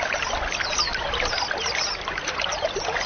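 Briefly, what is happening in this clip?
A colony of white-eyes (pleci) calling all at once: a dense, unbroken chorus of many short, high chirps and twitters overlapping.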